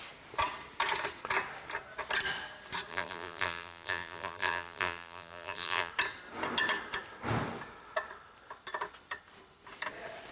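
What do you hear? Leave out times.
Two open-end wrenches clinking and scraping against a steel nut and bracket as the pivot bolt on a Camso UTV 4S1 front track's angle-of-attack adjuster is tightened, in a run of irregular metallic clicks.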